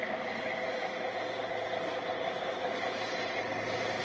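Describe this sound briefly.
A train approaching on the line: its running noise.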